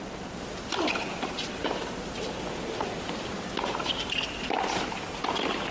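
Tennis rally on a hard court. It opens with a racket striking a serve about a second in, followed by a quick exchange of sharp ball strikes that come closer together near the end, with brief squeaks from shoes on the court.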